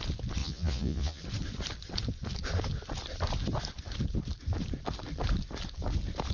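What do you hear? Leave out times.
A runner breathing hard and raggedly while running uphill, with his footfalls on a dirt and gravel road. The breathing grows rougher as the climb goes on.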